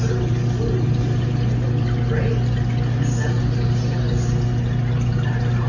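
Reef aquarium equipment running: a steady low pump hum with a faint wash of moving water.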